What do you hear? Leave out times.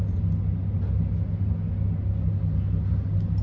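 Steady low mechanical hum, with a few faint light clicks as a spoon sprinkles powder over a steel plate of mix.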